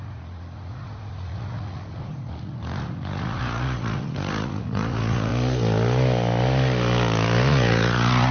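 Kawasaki KLX 140's single-cylinder four-stroke engine approaching, growing steadily louder, its pitch rising and falling over and over as the throttle is worked.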